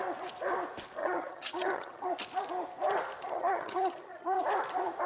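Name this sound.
dog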